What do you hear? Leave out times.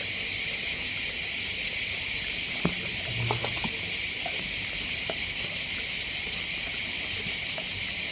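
A steady, high-pitched insect drone.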